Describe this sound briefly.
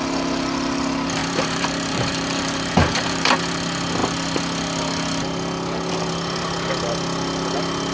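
A pry bar is worked into a car door's seam, giving a few sharp metal clicks and knocks.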